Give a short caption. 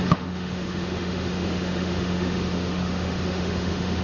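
ERO self-propelled grape harvester running with a steady engine drone.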